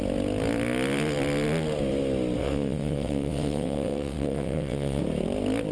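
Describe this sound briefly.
Motocross bike engine heard from onboard, revving up and down over and over as the rider accelerates, shifts and backs off around the track.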